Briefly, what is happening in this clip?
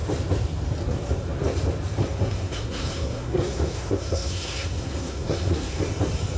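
Loaded coal hopper wagons of a long freight train rolling past: a steady heavy rumble with a continuous run of wheel clacks over the rail joints. The wheels give a thin squeal as they go through the curve.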